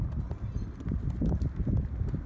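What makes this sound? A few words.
footsteps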